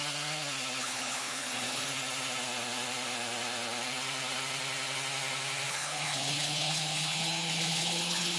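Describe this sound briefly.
Stihl 461 two-stroke chainsaw running at full throttle, cutting through a thick, dense locust log.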